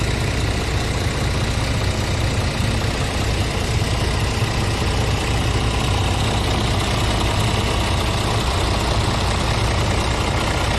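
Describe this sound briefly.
Scania R Euro 6 tractor unit's diesel engine idling steadily.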